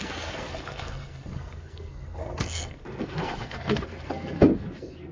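Fishing boat's engine idling with a steady low hum. A short splash-like rush comes about two and a half seconds in, and a sharp knock near four and a half seconds in.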